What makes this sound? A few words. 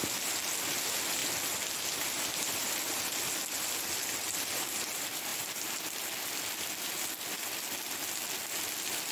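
rain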